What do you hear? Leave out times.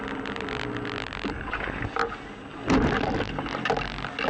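A car's cabin noise picked up by a dashcam while driving: a low steady engine hum with many small clicks and rattles.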